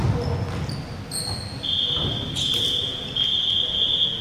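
A volleyball spiked hard, one sharp smack about a moment in that rings through the hall, followed by players' voices and a long, steady, shrill high tone starting about halfway through.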